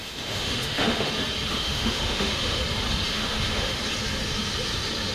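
BR Standard Class 9F steam locomotive 92212 running slowly into a station platform with its train, a steady hiss of steam over the rumble of the train. Two sharp knocks, about half a second and half a second in, the first the louder.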